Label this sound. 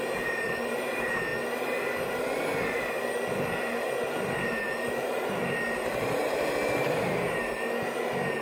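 hand mixer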